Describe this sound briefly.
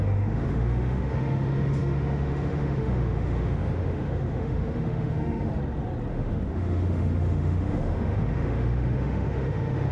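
Volvo B10BLE single-deck bus heard from inside the saloon: its rear-mounted six-cylinder diesel engine running as the bus drives, the engine note rising and falling several times.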